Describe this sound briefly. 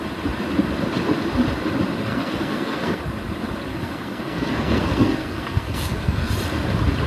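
Wind buffeting the microphone over small sea waves lapping against rocks.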